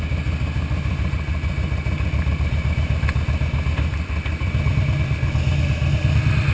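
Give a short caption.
Harley-Davidson Fat Boy's air-cooled V-twin engine running under way at low speed, with a steady pulsing low exhaust beat.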